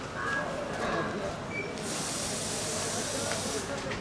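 A steady, high hiss starts abruptly about halfway through, lasts nearly two seconds and cuts off just before the end. It sits over low outdoor background noise with faint clicks.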